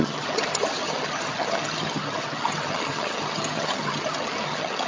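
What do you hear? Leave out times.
Wood campfire burning, with about seven sharp pops scattered through it, over a steady rushing hiss of a shallow stream.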